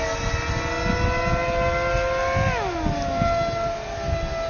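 Whine of FPV racing flying wings' electric motors and propellers, several steady tones at once; about two-thirds of the way in one whine drops sharply in pitch as a wing flies past. Wind rumbles on the microphone underneath.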